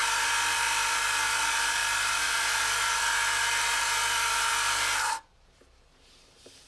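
Electric motor of an oil friction-test rig running a steel shaft in a lever-loaded clamp lubricated with 10W-40 engine oil, under 1 kg of added weight two minutes into the run: a loud, steady whine with several fixed pitches. It cuts off suddenly about five seconds in.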